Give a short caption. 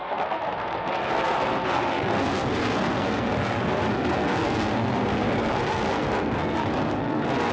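Jet engine noise from a formation of F-16 Fighting Falcon fighters breaking away in a tactical break.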